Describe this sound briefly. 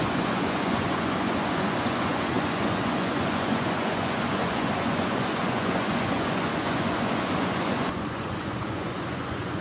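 Mountain creek rushing over rocks and boulders in small rapids: a steady, even rush of water.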